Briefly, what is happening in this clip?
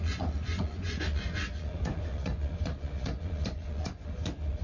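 Power hammer pounding a red-hot steel bar on its anvil die in a rapid, even run of sharp blows, with the machine's deep steady hum underneath.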